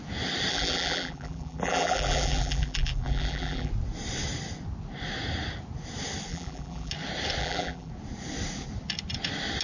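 A person breathing close to the microphone, about one hissy breath sound a second, with a soft thump about two seconds in and a sharp click near the end.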